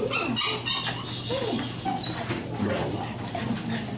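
A dog whining, with a few short high yelps and whimpers that rise and fall in pitch.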